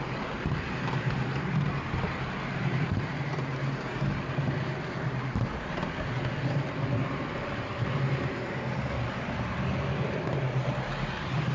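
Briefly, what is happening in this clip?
Model trains running on a layout: a steady rolling rumble with a wavering hum and a few sharp clicks here and there.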